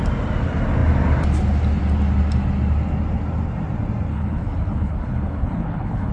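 Low background rumble, swelling into a louder low hum from about one to nearly four seconds in, with a few faint ticks.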